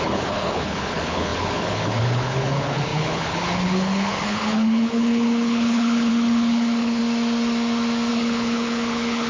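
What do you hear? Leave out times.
Masterwood 5-axis CNC machining centre running.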